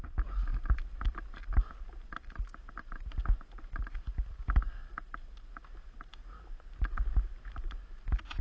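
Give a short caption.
Mountain bike riding over a rough forest singletrack: a low rumble of tyres and wind with dense rattling and clicking from the bike over roots and stones.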